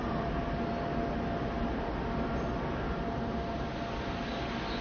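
A Toei Ōedo Line 12-000 series subway train standing at a platform, its equipment giving a steady hum and rumble with a constant tone.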